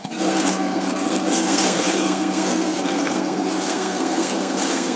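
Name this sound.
plastic bag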